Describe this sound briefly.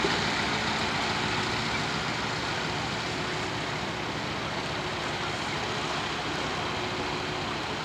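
Heavy diesel trucks running, a steady engine drone that eases slightly in level as it goes.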